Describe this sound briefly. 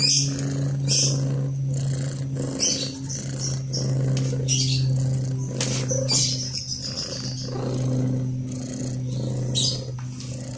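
Domestic cat purring steadily, the purr slowly swelling and fading, with many short high-pitched squeaks from three-week-old kittens at play.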